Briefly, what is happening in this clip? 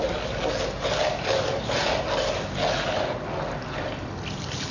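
Hands rubbing a soaked, soapy rug with quick repeated wet swishes.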